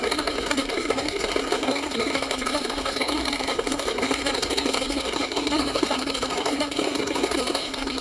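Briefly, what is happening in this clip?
Small electric motor belt-driving an eccentric weighted rotor on a plywood board, running steadily with a fast mechanical whir and clatter. The rotor's unbalanced spin shakes the board, which is what makes it creep across the floor.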